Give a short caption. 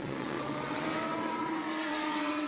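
Several GT3 race cars passing in turn at full speed. Their engines climb in pitch through the gears and drop back at each gear change, and the sound swells as each car approaches and fades as it goes.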